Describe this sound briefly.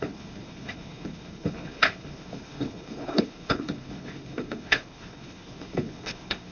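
Metal tie-down rings on the cabin floor fittings clicking and clinking at irregular intervals as they are turned down by hand to lie flat, over a faint steady low hum.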